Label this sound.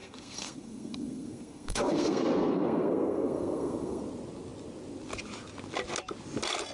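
rifle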